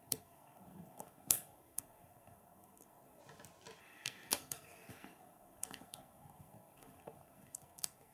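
Small plastic Lego pieces clicking and tapping as they are handled and pressed together on a minigun turret: scattered faint clicks, the sharpest about one and a half seconds in and a short run of them around four and a half seconds.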